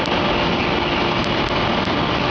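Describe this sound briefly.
Anyang hydraulic open-die forging press and its forging machinery running: a steady loud drone with a steady whine in it and sharp ticks now and then.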